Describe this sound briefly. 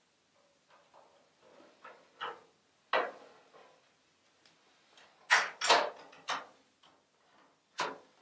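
Irregular clicks and knocks, a couple of dozen of them, as LED T8 tubes are handled and seated into the lamp holders of a sheet-metal fluorescent troffer.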